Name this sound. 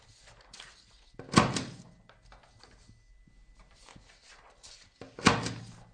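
thud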